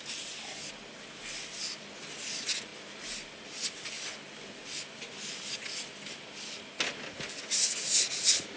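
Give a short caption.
Two felt-tip markers, one in each hand, drawing on flip-chart paper at the same time.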